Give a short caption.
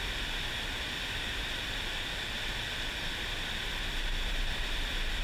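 Mountain stream water rushing steadily.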